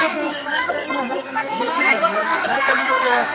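Several people talking at once in overlapping chatter, with a sharp click just after the start.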